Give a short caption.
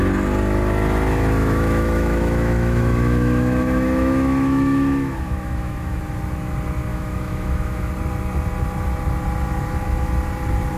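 Johnson 115 two-stroke V4 outboard pushing a runabout up to speed.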